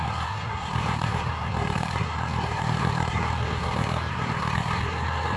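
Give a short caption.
Diesel tractor engines running steadily under load while pulling tillers through soil.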